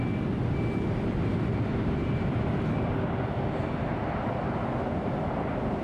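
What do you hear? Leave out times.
Boeing 777's twin jet engines at take-off thrust: a loud, steady roar through the take-off roll and climb-out.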